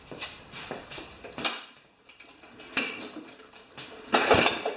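Scattered clatter and knocks of objects being handled, with a sharp knock about a third of the way through and a louder clattering clank near the end.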